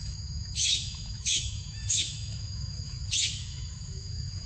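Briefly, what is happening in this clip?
Birds chirping.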